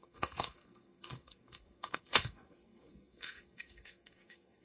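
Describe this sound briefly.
A sheet of paper rustling and sliding on a wooden tabletop as it is folded and its crease pressed down.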